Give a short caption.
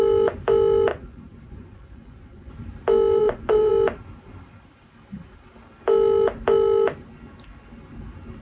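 Telephone ringback tone of an outgoing call, heard from the phone.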